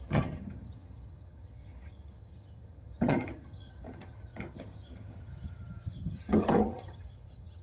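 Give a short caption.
Cut firewood logs dropped one at a time into a steel wheelbarrow tray.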